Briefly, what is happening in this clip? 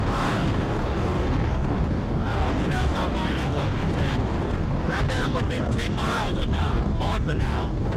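Motorized bicycle's small gasoline engine running steadily at cruising speed, mixed with loud wind buffeting the microphone.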